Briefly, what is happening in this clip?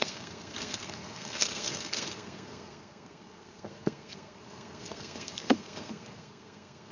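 Honey bees buzzing around an open wooden hive while hive boxes are handled.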